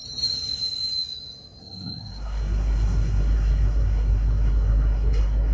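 MBTA Commuter Rail train's wheels squealing as it brakes to a stop at the platform, the squeal fading out about one and a half seconds in. Just over two seconds in, a loud steady low rumble starts and holds.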